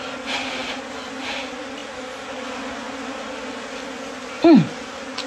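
Swarm of honeybees on a freshly cut honeycomb buzzing in a steady hum close to the microphone. About four and a half seconds in, a brief louder sound slides down in pitch.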